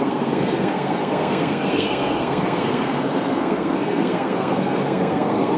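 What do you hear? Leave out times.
Several AH-64 Apache attack helicopters running close by as they lift off together: a loud, steady, rapid rotor chop.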